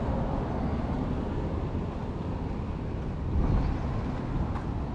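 Street traffic noise, a steady rumble of passing vehicles with one vehicle going by and loudest a little past halfway.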